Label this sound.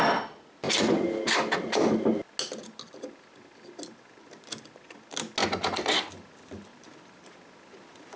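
angle grinder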